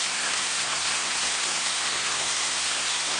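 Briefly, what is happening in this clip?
Steady rain falling on a surface: a dense, even hiss with scattered sharp ticks of individual drops.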